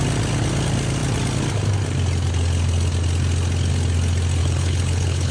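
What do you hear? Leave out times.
Corvair 2850 air-cooled flat-six aircraft engine and propeller running smoothly on a ground run.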